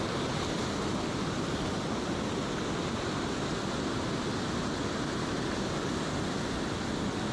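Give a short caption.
Ocean surf breaking offshore and washing up over a flat sandy beach: a steady, unbroken rush of waves.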